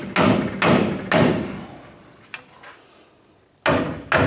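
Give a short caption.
Ball-peen hammer striking a steel bushing press tool and a rusted leaf-spring shackle bushing to drive the bushing out. The blows are sharp and metallic and come in quick bursts of several strikes with short pauses between, each ringing briefly.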